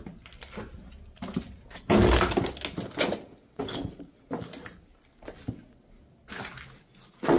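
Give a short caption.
Footsteps crunching over rubble and broken debris on a floor, with scattered knocks and cracks.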